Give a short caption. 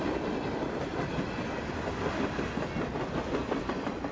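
Mixed freight train rolling past, its wheels clattering steadily over the rail joints.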